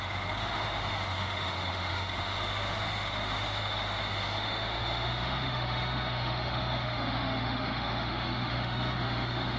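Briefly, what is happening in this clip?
Diesel tractor engines running steadily under load while pulling rear scraper blades to level ploughed soil.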